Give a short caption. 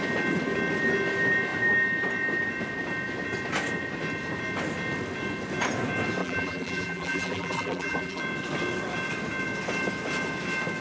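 Freight train of tank cars and covered hoppers rolling past at close range, wheels clacking and rumbling over the rail joints. A steady high ringing of several tones sounds above the rumble throughout.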